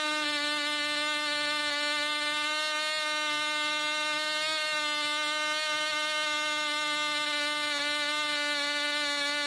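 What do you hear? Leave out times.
Cox Tee Dee .049 single-cylinder two-stroke glow engine running flat out on 25% nitro, swinging a 5x3 APC propeller at about 19,500 rpm. It makes a steady, high-pitched scream.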